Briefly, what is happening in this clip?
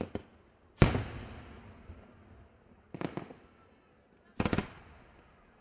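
Aerial firework shells bursting.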